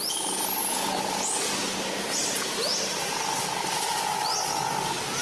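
Outdoor ambience with a short, high call rising in pitch, repeated five times about every second and a half, and a buzzing note lasting about a second, heard twice.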